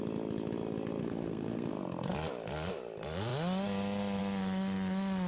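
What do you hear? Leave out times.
Large two-stroke Farmertec Holzfforma chainsaw at full throttle cutting a round off a big dry hardwood log, its pitch sagging and recovering under load.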